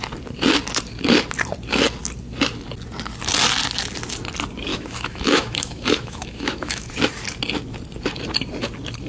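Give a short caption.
Close-miked eating of a giant pepperoni pizza cone.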